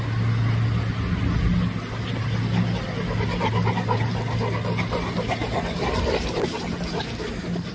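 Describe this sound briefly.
A Cane Corso panting with its mouth open, in quick rhythmic breaths.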